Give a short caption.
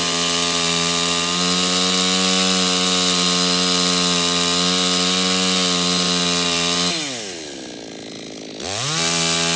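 Two-stroke Salem Master gas chainsaw cutting the trunk of a small tree at full throttle in four long runs.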